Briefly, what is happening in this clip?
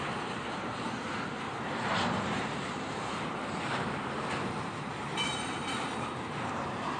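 Double-stack intermodal freight train rolling past with steady wheel clatter on the rail joints.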